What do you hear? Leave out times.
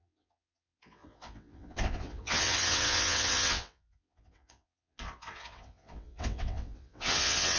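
Cordless impact driver hammering in three bursts on a seized bolt in a Kohler CH18 V-twin's cylinder head, with short clicks and rattles of the tool and socket in between. The bolt does not budge under about 250 pounds of impact.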